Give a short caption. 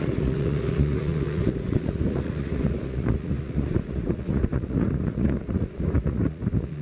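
Motorboat engine running steadily at speed, a constant low hum over the splashing rush of the wake, with wind buffeting the microphone.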